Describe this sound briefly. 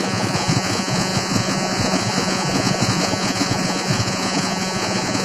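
Steady rushing of swollen, muddy river water spilling over a concrete weir and churning in the pool below.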